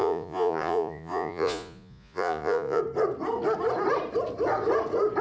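Serra da Estrela livestock guardian dogs barking in their kennel runs, a rapid run of overlapping barks that gets louder a little over two seconds in.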